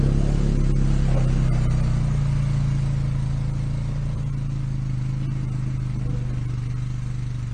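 4x4 ATV engine running steadily while towing a log trailer, slowly fading as the quad drives away.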